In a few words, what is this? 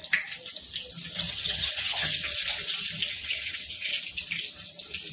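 frying oil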